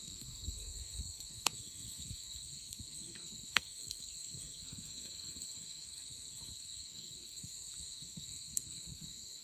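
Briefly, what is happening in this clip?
A steady, fairly loud chorus of night insects.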